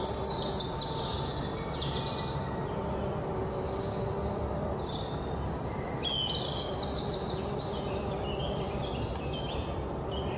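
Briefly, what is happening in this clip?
Outdoor ambience of birds chirping and trilling over and over, faint, over a low steady hiss.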